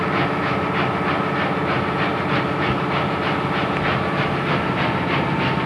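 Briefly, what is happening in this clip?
Whirlpool FSCR90425 front-loading washing machine on its 1000 rpm spin: the drum spins with a steady motor whine of several held tones over a rumble.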